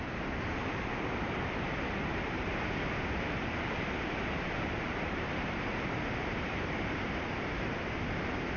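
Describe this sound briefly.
Steady, unbroken rushing of a swollen mountain river in flood, its muddy water churning through rapids around boulders.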